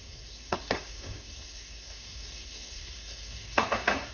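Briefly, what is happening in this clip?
Raw ground sausage sizzling in a skillet as it starts to brown, with a steady hiss.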